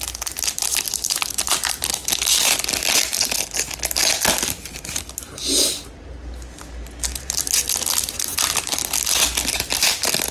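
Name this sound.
card pack wrapper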